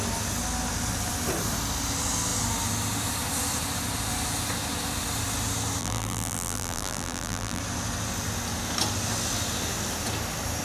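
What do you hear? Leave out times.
Caterpillar hydraulic excavator's diesel engine running steadily as it digs.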